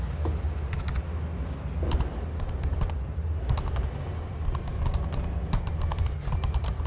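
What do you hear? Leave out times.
Typing on a laptop keyboard: rapid runs of key clicks with brief pauses between them, over a steady low hum.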